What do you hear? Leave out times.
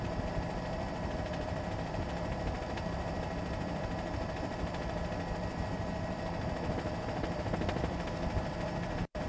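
Steady helicopter engine and rotor noise.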